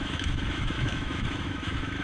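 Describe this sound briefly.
Sport quad's engine running on a rough trail.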